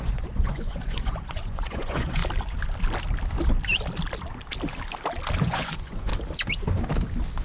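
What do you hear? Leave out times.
Wind rumbling on the microphone on a small boat at sea.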